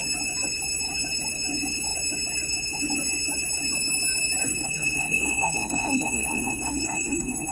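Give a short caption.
Candy Smart Touch washing machine on its delicate spin at 400 RPM: the drum turning with a steady motor whine and a low, rhythmic thrum.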